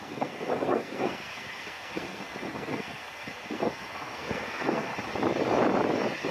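JF-17 Thunder's Klimov RD-93 turbofan running at idle during its landing rollout, drag chute out. The noise swells and dips unevenly, with wind gusts on the microphone.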